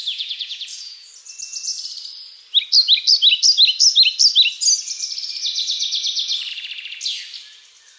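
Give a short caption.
A songbird singing.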